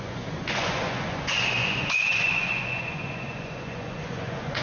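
A metal baseball bat hitting a ball with a sharp ping about one and a half seconds in, a second crack just after, and a bright metallic ring that hangs on for about two seconds, over the low steady rumble of a large indoor hall.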